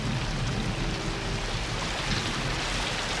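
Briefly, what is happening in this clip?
Steady rain with rainwater running along the gutter and into a storm drain.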